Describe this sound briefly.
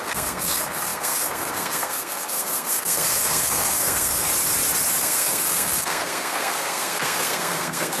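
Sponge rubbing wood stain into a wooden tabletop: repeated scrubbing strokes.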